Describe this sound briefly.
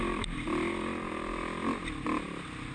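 ATV engine running under throttle, its pitch rising and falling as the throttle is opened and eased off, dropping briefly several times.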